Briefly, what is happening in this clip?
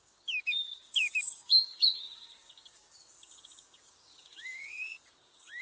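Small songbirds chirping: varied high chirps, short whistled glides and a brief rattling trill.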